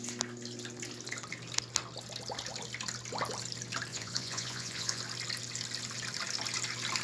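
Water gushing from an Electrolux LBU15 washing machine's corrugated drain hose and splashing into a laundry sink, with a steady low hum from the drain pump underneath. The flow shows the drain pump now switched properly by the repaired control board.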